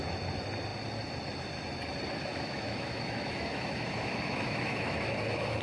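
A motor vehicle's engine running steadily, growing louder over the last two seconds as it draws nearer, with a thin steady high tone behind it.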